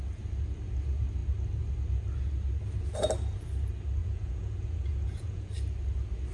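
Copper pipes and a flux brush being handled on a metal workbench over a steady low rumble: a single clink a little over two and a half seconds in, then a few faint taps as the plain pipe end is pushed into the swaged end.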